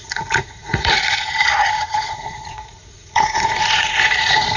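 Metal spoon clinking and scraping against a ceramic bowl while stirring a thin, watery mixture, with one sharp, loud clink about half a second in.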